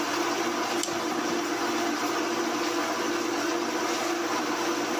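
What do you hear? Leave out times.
Pillar drill press running.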